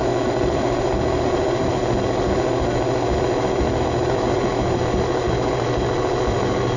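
KitchenAid Classic stand mixer running at a steady speed, a continuous motor hum, its flat beater turning through cake batter in the stainless steel bowl.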